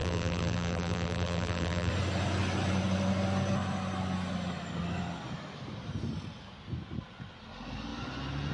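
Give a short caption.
Caterpillar D6R XL bulldozer's diesel engine running steadily under load as the dozer pushes soil with its blade.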